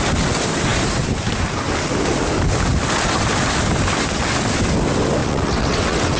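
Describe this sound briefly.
Wind rushing over the microphone of a camera carried by a downhill skier, mixed with the steady hiss and scrape of skis sliding on snow.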